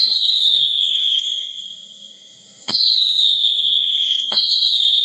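Consumer firework cake firing three whistling shots: each sharp launch pop is followed by a high whistle that falls in pitch over about a second and a half. The shots come at the start, about three seconds in, and again a second and a half later.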